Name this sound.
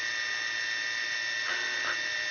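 milling machine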